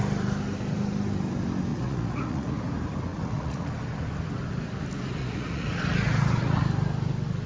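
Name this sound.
engine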